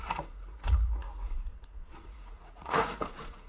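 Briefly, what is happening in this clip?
Foil hockey card packs crinkling as they are handled.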